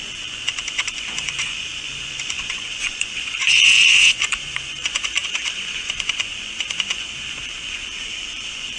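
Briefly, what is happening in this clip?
A wallaby chewing and crunching on a piece of fried chicken: scattered small crunchy clicks over a steady high-pitched background drone.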